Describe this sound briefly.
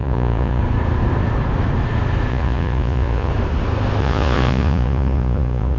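Motorbike engine running steadily while riding, with road and wind noise.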